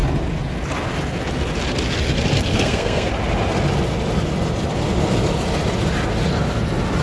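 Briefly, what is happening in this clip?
Automatic car wash tunnel machinery running, heard from inside the van's cab: a steady low rumble with a rushing hiss that swells slightly a couple of times.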